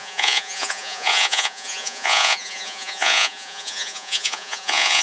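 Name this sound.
hand tool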